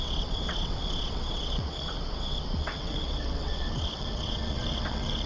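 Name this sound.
cricket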